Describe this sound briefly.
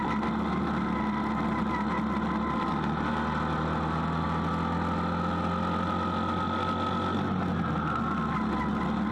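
Go-kart engine running at speed, its pitch rising and falling repeatedly.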